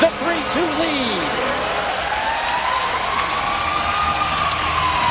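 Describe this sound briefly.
A slowly wailing siren celebrates a goal in a hockey arena, over steady crowd noise.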